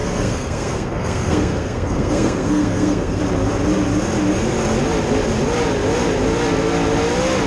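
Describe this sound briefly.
Dirt Super Late Model V8 race engine, heard from inside the cockpit under racing load.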